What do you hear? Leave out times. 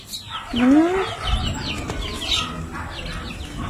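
Chickens clucking and peeping in a mixed flock.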